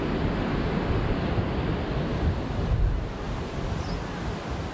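Strong gusty wind blowing over the microphone: a loud, continuous rushing noise that eases slightly after about three seconds.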